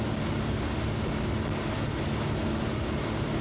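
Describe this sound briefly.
Steady road and engine drone inside a car's cabin at motorway speed, with tyre rumble and a faint steady engine tone.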